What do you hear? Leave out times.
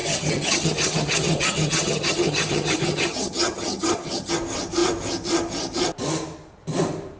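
Bandsaw running steadily as it cuts wooden knife handle scales.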